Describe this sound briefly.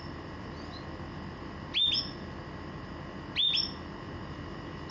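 Green canary singing in long phrases of rapid rolling trills and long, buzzy, high held notes.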